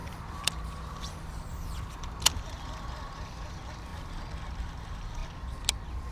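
Steady low rumble with a faint steady hum around a small fishing boat, broken by three short sharp clicks about a half, two and a half and five and a half seconds in.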